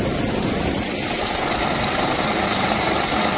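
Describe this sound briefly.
Helicopter rotor and turbine engine running steadily, heard from on board, with a constant dense noise and a low rotor flutter.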